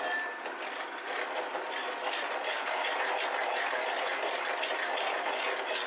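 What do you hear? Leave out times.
Wooden spoon stirring sugar into melted chocolate and butter in a glass bowl: a continuous scraping and stirring.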